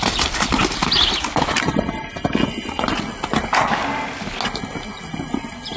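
Hoofbeats of a horse cantering on sand arena footing, a run of dull strikes in the canter's rhythm that turn sparser about one and a half seconds in.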